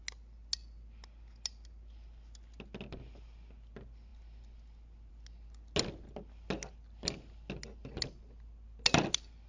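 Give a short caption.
Ratcheting PVC pipe cutter clicking in clusters as it is squeezed and ratcheted through 3/4-inch PVC pipe, with sharp snaps from the blade; the thicker pipe takes several squeezes per cut.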